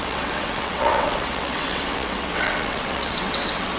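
Workout interval timer giving three short high beeps about three seconds in, signalling the end of the exercise interval, over a low steady room hum.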